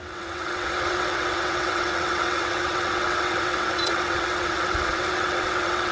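Plug-in Handy Heater's small fan blowing steadily with a light hum, with a short beep about four seconds in. After switch-off the heater keeps its fan running to blow the stored heat out before it shuts itself off.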